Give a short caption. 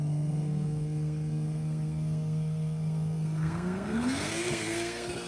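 A drag car's engine is held at steady high revs during a tyre-warming burnout.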